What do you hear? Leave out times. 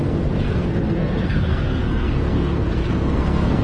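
Racing kart engine running hard through a lap, its pitch rising and falling as it accelerates out of corners and slows into them. It is loud throughout, with a few short bursts of higher hiss.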